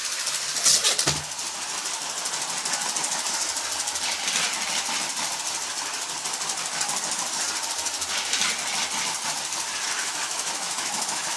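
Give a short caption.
LEGO 7740 Inter-City train's 12-volt motor locomotive running on grey plastic track, a steady whirring rattle of motor and wheels.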